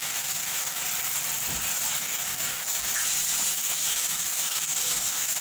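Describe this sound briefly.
Chicken tikka skewer frying in oil in a pan, a steady sizzle with faint crackles.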